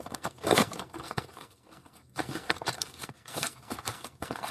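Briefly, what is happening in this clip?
Trading-card booster box packaging being torn open and crinkled by hand: irregular rips and crackles of cardboard and pack wrapper, with short pauses between.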